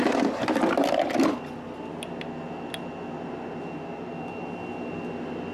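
Objects clattering and knocking as they are handled for about a second and a half, then the steady running of a 5,000 BTU Kool King window air conditioner, its fan and compressor going with a low hum.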